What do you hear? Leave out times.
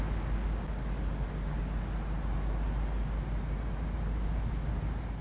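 V/Line N class diesel-electric locomotive running as it moves slowly, its EMD two-stroke diesel a steady low drone.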